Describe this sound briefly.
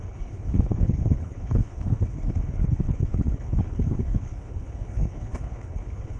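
Motorcycle riding slowly over a rough dirt road, heard from a bike-mounted camera: a low, uneven rumble with many irregular surges.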